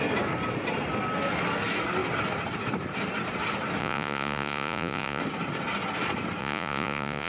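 Electric shaved-ice machine running, its blade grinding a block of ice into snow with a steady, dense whirring noise that cuts off near the end.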